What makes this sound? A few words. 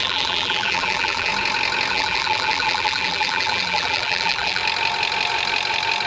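car engine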